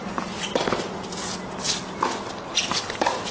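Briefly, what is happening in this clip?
Tennis rally sounds.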